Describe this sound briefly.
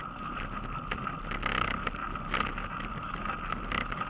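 Riding noise from a mountain bike on an asphalt path: a steady rolling hum with frequent short knocks and rattles.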